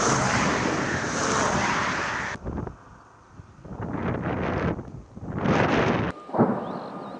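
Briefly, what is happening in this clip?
Distant artillery fire.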